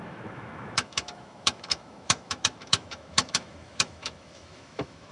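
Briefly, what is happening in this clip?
Payphone in a red telephone box being handled.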